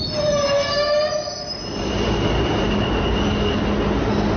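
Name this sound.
subway train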